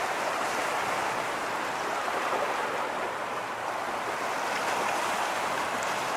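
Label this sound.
waves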